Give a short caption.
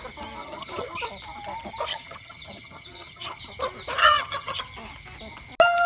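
Chickens clucking.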